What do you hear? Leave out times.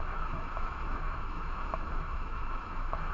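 Freeline skate wheels rolling steadily over asphalt: a continuous rumble and hiss.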